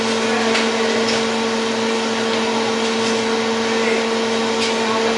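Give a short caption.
A running household appliance motor: a steady hum with a whooshing noise, with a few faint clicks.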